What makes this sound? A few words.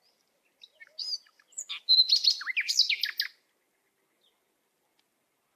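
songbird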